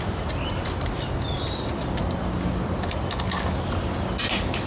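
Light, scattered clicks and taps of a small plastic plug-in thermostat and its screw being handled and worked loose, with a small cluster of clicks near the end, over a steady low background rumble.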